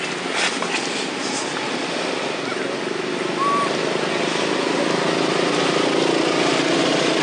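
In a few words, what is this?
engine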